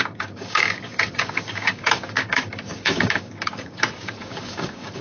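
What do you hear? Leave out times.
Irregular hard plastic clicks and taps as the snap-on plastic diffuser segments are pressed and clipped onto the rim of a Neewer 18-inch LED ring light.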